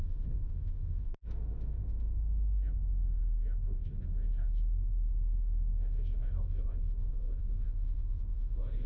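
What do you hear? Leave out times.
Car driving, heard from inside the cabin: a steady low road and engine rumble.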